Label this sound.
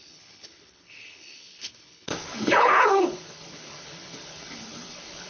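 faucet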